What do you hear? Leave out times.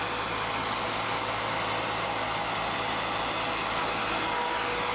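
YuLong rotary stalk crusher running while it grinds a load of crop stalks: a loud, steady machine noise with a constant low hum.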